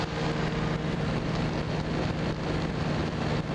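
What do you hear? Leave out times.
Light aircraft's engine running steadily in flight, a constant drone with rushing wind noise over the microphone.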